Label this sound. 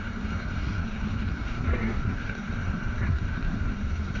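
outboard motor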